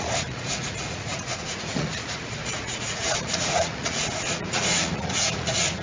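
Flat watercolour brush dragged across watercolour paper: a faint, scratchy rubbing in repeated short strokes, a little stronger near the end.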